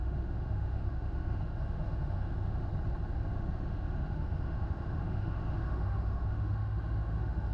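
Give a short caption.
Light taildragger's piston engine and propeller running steadily on final approach to a dirt strip, heard from inside the cockpit.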